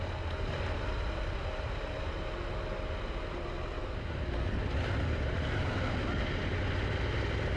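Adventure motorcycle engine running under way on a dirt track, heard from the onboard camera with wind rushing over the microphone; it gets louder about four and a half seconds in.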